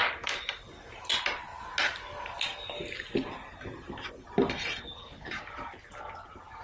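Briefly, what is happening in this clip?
Wet eating sounds from hand-eating mutton curry and rice: mouth smacks and chewing clicks, and fingers squishing and mixing rice and curry on a plate.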